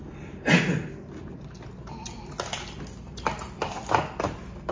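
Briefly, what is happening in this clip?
Light clicks and taps of metal chopsticks and a spoon as food is picked up and eaten.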